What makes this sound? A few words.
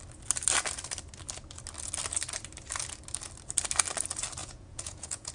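card pack wrapper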